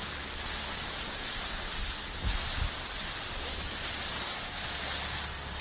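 Water rushing and splashing along the hull of a small inflatable boat under way, with its outboard motor running underneath and wind on the microphone. A couple of low bumps come about two and a half seconds in.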